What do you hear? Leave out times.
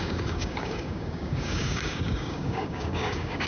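Needle-nose pliers clicking and scraping against snowmobile engine parts, in scattered light metallic ticks, while loose bits of shredded recoil plastic are picked out.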